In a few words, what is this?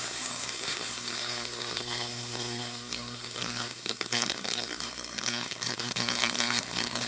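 electrical arc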